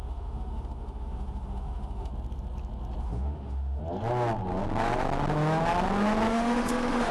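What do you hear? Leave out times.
Peugeot 206 1.6 16v rally car's four-cylinder engine, heard from inside the cabin, idling steadily.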